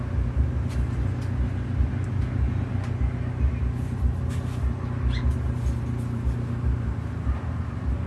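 Steady low hum of a running motor over a low rumble, with a few faint clicks and one brief high chirp about five seconds in.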